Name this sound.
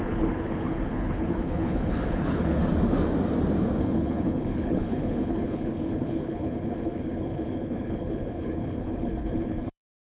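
wind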